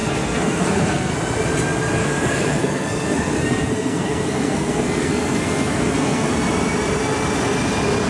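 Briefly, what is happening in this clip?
DB class E 40 electric locomotive pulling a train out of a station, with a whine that climbs slowly in pitch as it gathers speed over a steady hum and the rumble of the passing coaches' wheels.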